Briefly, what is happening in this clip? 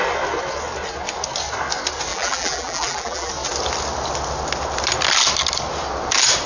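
Footsteps and rustling through woodland undergrowth.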